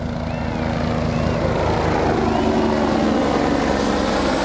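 Twin-turbine UH-72 Lakota military helicopter flying low past: a steady rotor beat under a high turbine whine. It grows louder to a peak about three to four seconds in, and the whine and engine tones drop slightly in pitch as it goes by.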